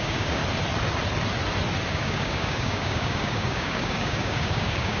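Torrent of muddy floodwater from a burst dam rushing past, a loud, even rush of noise that does not let up.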